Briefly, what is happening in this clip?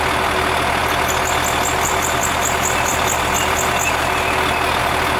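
Truck engine idling steadily.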